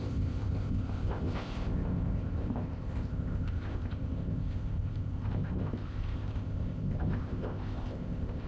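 Wind buffeting the microphone over choppy water lapping against an aluminium boat hull, with a low steady hum of the boat's outboard motor underneath.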